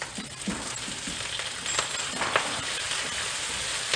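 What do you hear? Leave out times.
Escarole leaves going into a hot pan of garlic in olive oil, sizzling and crackling in the oil.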